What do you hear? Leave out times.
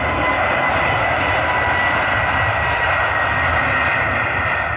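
Airbus A320-family airliner's jet engines at high power as it rolls along the runway.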